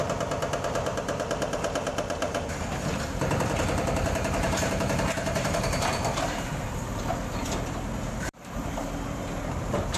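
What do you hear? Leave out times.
JCB backhoe loaders' diesel engines running hard with a fast, steady rattle as their arms tear into a brick-and-concrete house.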